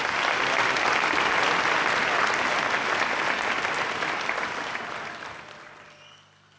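Large seated audience applauding at the close of a talk. The clapping builds quickly, holds, then dies away over the last couple of seconds.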